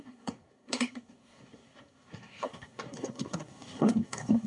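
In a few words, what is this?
spanner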